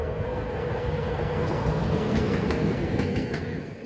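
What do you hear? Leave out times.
A single EA 400-series electric locomotive running light, approaching and passing close by. Its wheels rumble on the rails with a steady hum over them, and there are a few sharp clicks.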